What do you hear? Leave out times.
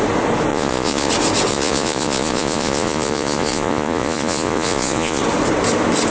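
A hand nail file rasping back and forth over a gel nail extension in quick, repeated strokes, filing down the white French tip. The file is a softer, finer one.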